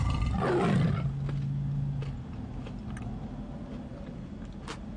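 A woman's closed-mouth 'mmm' of enjoyment while chewing a mouthful of food: a hum that rises and falls, then is held steady for about a second and stops. After that come quieter eating sounds with a few small clicks, and one sharp click near the end.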